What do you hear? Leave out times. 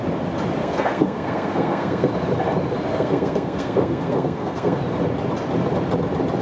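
Sanyo Electric Railway 5000 series electric train running along the line, heard from inside the driver's cab: a steady rumble of wheels on rail with a few short clacks over the rail joints.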